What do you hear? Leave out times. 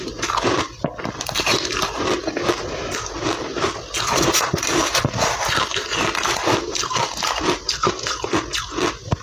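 Crunching and chewing of refrozen soft ice dusted with matcha powder, heard close up: a dense, continuous run of crunches as the ice breaks between the teeth.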